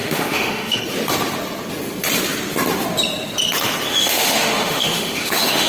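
Badminton doubles rally: rackets striking the shuttlecock roughly once a second, with short squeaks of shoes on the court floor between the hits.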